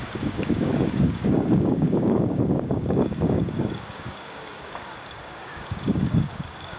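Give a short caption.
Wind buffeting the camera microphone in gusts.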